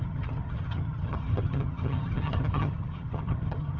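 Scattered light clicks and knocks of a serpentine belt being handled and fed around the engine pulleys, over a steady low hum.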